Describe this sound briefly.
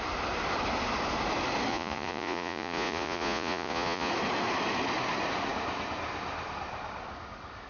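A Meitetsu electric express train passes at speed.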